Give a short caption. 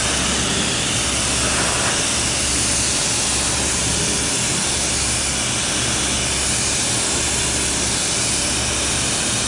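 Kärcher K3 Silent pressure washer jet hissing steadily as it sprays the excavator's painted steel bodywork, the spray sound shifting as the jet sweeps across the panel. A low steady hum runs underneath.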